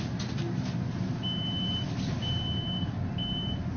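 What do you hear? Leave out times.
Westinghouse elevator car travelling, with a steady low rumble of ride noise that slowly dies down.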